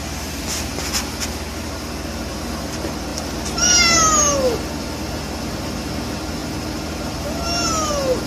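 Domestic cat meowing twice: a long call falling in pitch about three and a half seconds in, then a shorter, fainter one that rises and falls near the end.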